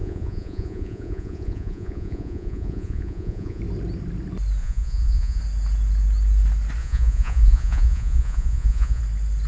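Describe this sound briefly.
Riverside ambience: wind buffeting the microphone over a low rush of flowing water, with scattered short chirps.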